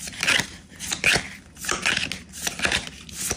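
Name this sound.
trading cards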